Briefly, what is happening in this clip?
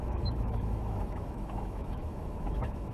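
Low rumble of a car's engine and tyres heard from inside the cabin as it slows down.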